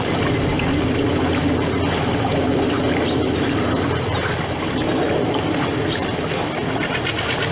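Outdoor pond ambience: a steady faint wash of water and air noise, with a few faint bird calls near the end.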